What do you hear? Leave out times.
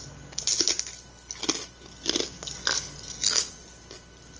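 Close-up eating sounds of a person chewing Indomie goreng fried instant noodles and biting raw green bird's eye chilies, with sharp crunches coming in bunches. A metal fork clinks on the plate now and then.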